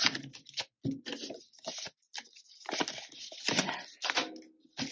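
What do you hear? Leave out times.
Polymer banknotes and a clear plastic binder pocket being handled: irregular crinkling and rustling as notes are pulled out, counted and slid into a pocket, with a few sharp clicks.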